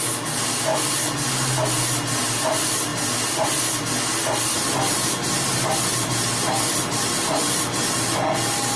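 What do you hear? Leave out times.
UV flatbed printer running while it prints onto golf balls in a tray.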